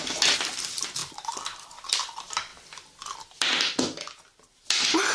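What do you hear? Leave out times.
Bubble gum being chewed by two people, with wet mouth sounds and heavy breathing as they work the gum and blow bubbles, broken by a few sudden clicks.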